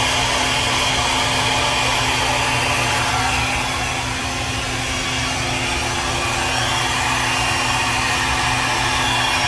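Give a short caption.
Handheld hair dryer running steadily over a steady motor hum, blowing wet acrylic paint outward across a canvas in a Dutch-pour blow-out.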